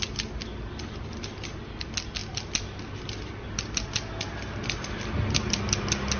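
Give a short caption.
Fine-mesh metal sieve being shaken and tapped to sift cocoa powder and cake flour.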